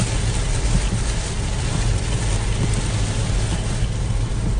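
Steady noise inside a car driving on a wet road in heavy rain: a low rumble from the tyres and engine under an even hiss of rain and spray on the windscreen.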